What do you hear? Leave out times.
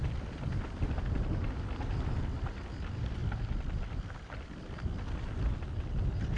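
Mountain bike riding at speed.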